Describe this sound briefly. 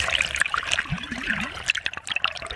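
Seawater splashing and gurgling around a camera held at the surface: a dense crackle of many small splashes and trickles.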